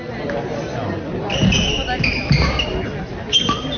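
Court shoes squeaking and footfalls thumping on an indoor sports hall floor, a few times from about halfway in, with voices in the hall behind.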